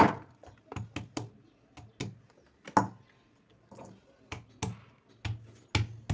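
Pestle of a mortar striking green olives on a plastic sheet, about a dozen sharp knocks at an uneven pace, the loudest near the start: each blow cracks an olive open for curing.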